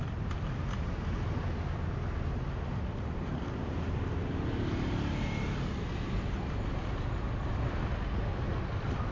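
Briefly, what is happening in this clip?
Busy street traffic: motor vehicle engines running and passing in a steady din.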